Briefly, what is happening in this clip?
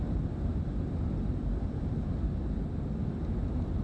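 Cabin noise inside a Boeing 737-300 taxiing: the CFM56 engines running at taxi power under a steady, deep rumble and hiss.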